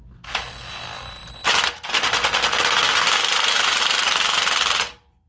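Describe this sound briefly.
A strap and transmission jack being worked to secure a fuel tank.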